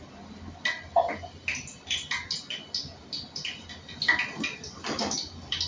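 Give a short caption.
Bay leaves, cinnamon and cloves frying in hot oil and ghee, crackling with irregular small pops.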